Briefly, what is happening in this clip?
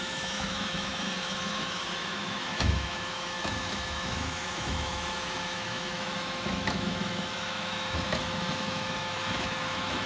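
iRobot Roomba robot vacuum cleaner running steadily with its motor hum and whine, and a few short sharp knocks.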